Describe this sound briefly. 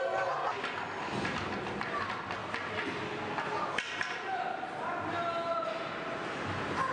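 Ice hockey rink sounds: indistinct shouting voices mixed with repeated thuds and slams of pucks and players hitting the boards, in a large reverberant arena.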